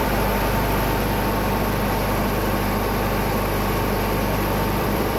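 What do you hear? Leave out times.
Freshly rebuilt Kohler K532 two-cylinder cast-iron engine of a John Deere 400 garden tractor running steadily at idle.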